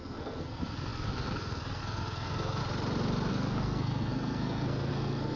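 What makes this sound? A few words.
motorcycle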